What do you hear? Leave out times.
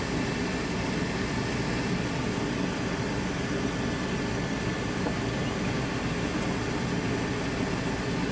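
Truck engine idling steadily, a low hum heard from inside the cab.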